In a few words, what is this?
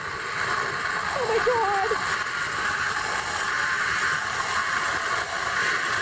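zipline trolley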